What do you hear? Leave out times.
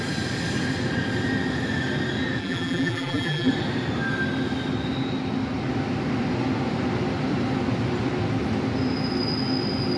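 Taiwan Railways E1000-series push-pull Tze-Chiang express rolling into the station: a steady low rumble of the carriages over the rails, with high-pitched squeals that come and go and waver in pitch as the train slows.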